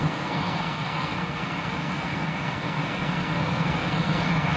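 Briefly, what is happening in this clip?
Jet engines of an Airbus A320-family airliner running at takeoff power during its takeoff roll.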